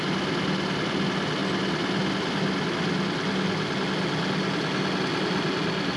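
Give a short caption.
Crawler bulldozer's diesel engine running steadily.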